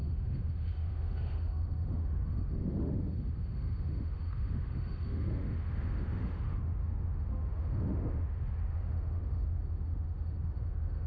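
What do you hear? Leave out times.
EMD SD40-2XR diesel-electric locomotive running on its turbocharged two-stroke V16 EMD 645 engine.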